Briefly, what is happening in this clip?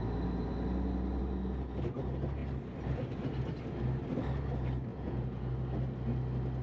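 The diesel engine of a 1984 Peterbilt 362 cabover semi, a Caterpillar, running at low speed as the truck creeps through a lot, heard from inside the cab.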